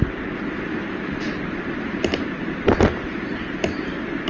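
A few sharp, scattered clicks of a computer mouse and keyboard, with one louder tap about two and a half seconds in, over a faint steady hiss.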